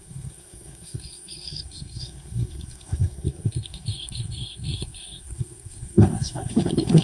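Wind buffeting the microphone in irregular low gusts, with insects chirping in short trills. About six seconds in, a louder scraping noise starts sharply and lasts about a second and a half.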